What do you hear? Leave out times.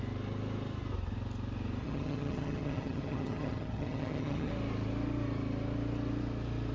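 ATV engine running steadily while riding.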